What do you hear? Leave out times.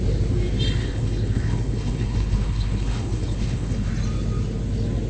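Outdoor ambience: a steady low rumble with a few faint bird chirps and a faint, high, regular pulsing.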